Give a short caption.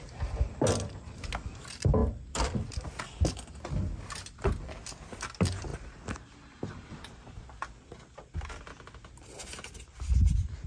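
Footsteps, knocks and clatter from someone climbing the entry steps and moving about in a motorhome: a string of sharp clicks and thuds.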